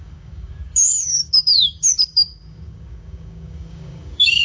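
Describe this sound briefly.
Orange-headed thrush (anis merah) singing loudly.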